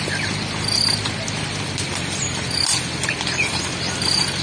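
Outdoor scrubland ambience: short high chirps repeating about every second or so over a low steady rumble, with one sharp click about three seconds in.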